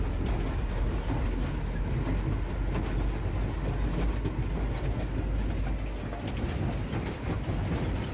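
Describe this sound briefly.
Old dump truck heard from inside its cab while driving over a rough dirt track: a steady low engine rumble under constant rattling and knocking from the cab and body.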